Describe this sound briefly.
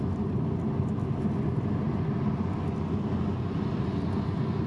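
Steady road noise inside a car driving on a wet motorway: an even low rumble of tyres and engine.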